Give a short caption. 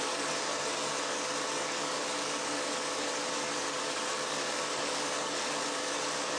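Colchester Tornado 110 CNC lathe running through a machining cycle: a steady machine hum with several steady tones from its drives.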